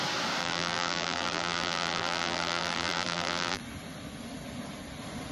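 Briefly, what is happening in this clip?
Steady roar of high-pressure gas rushing from blown-out oil and gas wells, in three stretches.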